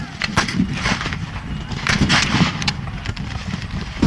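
Three black-powder musket shots with blank charges, spread out over about four seconds, each a sharp crack with a short echo behind it.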